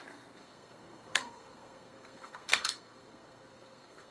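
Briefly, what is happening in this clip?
Hands pulling fabric strips tight and pressing them down onto a glued template: a few short clicks and rustles over a quiet room hiss.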